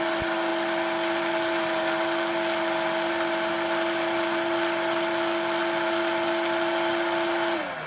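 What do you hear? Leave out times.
Frappe maker's built-in blender running its blend cycle with a steady motor whine.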